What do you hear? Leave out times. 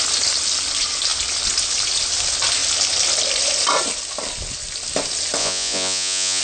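Okra and tomato pieces sizzling steadily in hot oil in a steel kadai.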